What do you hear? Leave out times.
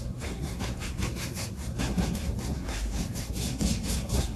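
Small round paintbrush scrubbing chalk-style paint onto a wooden bookshelf spindle in quick, repeated strokes.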